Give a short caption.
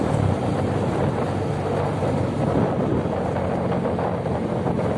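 Vehicle on the move along a road: steady engine hum mixed with road and wind noise, unchanging throughout.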